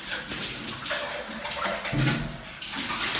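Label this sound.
water tap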